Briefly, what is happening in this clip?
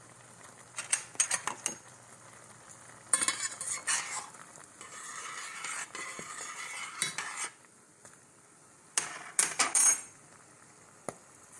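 Cranberries simmering in a stainless steel pot, a faint steady bubbling and sizzle with an occasional single pop as a berry skin bursts.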